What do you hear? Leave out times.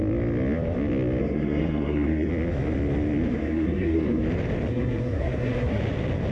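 2020 KTM 250F motocross bike's four-stroke single-cylinder engine at full ride, revving up and dropping back again and again as it accelerates and shifts on the track, heard from a helmet-mounted camera.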